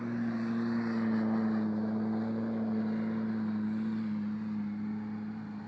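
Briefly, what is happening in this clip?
Isuzu SUV's engine held at high revs while the vehicle spins donuts in soft sand.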